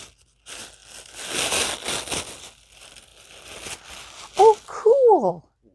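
Tissue paper crinkling and rustling in bursts as it is handled and pulled away from a gift. Near the end, a woman makes a few short vocal sounds that fall in pitch.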